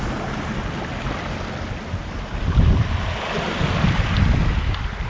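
Small waves washing onto a pebble beach under a steady hiss of wind, with gusts buffeting the microphone from about two and a half seconds in.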